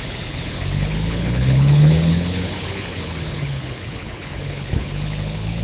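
A motor vehicle engine running steadily, rising in pitch and loudness about one and a half seconds in, then easing back to a steady hum. A single sharp click about four and a half seconds in.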